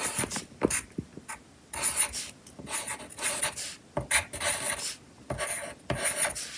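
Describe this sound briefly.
Pencil point scratching on paper in short, irregular strokes as a pattern is coloured in.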